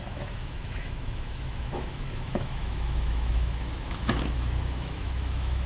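Squid and flowering garlic chives frying in a wok: a steady low rumble under the sizzle, with a few sharp clicks of a metal spatula against the pan, the loudest about two-thirds of the way through.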